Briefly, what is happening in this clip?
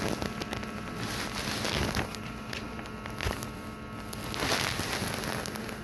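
Crackling, rustling handling noise as a phone moves against hospital bed sheets, with irregular sharp crackles over a steady low hum.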